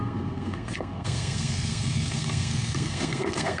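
Beaten egg mixture sizzling in a hot nonstick frying pan: a steady hiss that starts abruptly about a second in, just after a single click, with a few small ticks near the end.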